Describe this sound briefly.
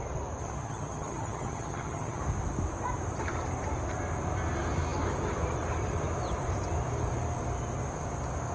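Steady high-pitched insect drone over a low rumble.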